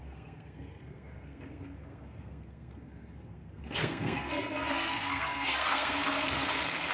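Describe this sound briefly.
Kohler dual-flush toilet: a flush dies away into quieter running water.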